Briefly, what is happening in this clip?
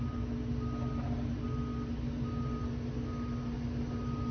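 Wheeled excavator's diesel engine running steadily while its warning alarm beeps over and over at an even pace on one high note.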